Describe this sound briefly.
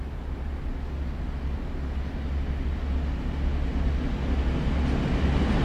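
Twin-engined V 200 diesel-hydraulic locomotive hauling a passenger train past.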